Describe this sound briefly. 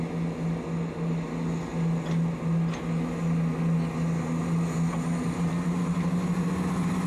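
Class 170 Turbostar diesel multiple unit with its engines running under power, a strong steady note.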